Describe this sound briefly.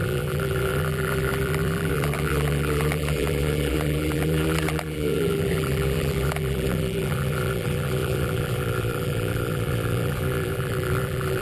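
Small off-road vehicle's engine running at steady throttle, its note creeping up in pitch.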